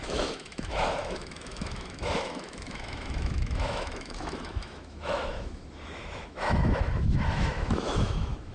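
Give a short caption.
A mountain-bike rider breathing hard, out of breath from a fast trail run.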